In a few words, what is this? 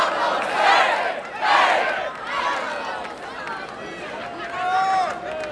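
crowd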